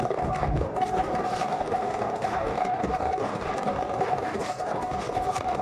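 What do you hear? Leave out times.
A steady background drone holding one constant mid-pitched tone over a noisy hiss.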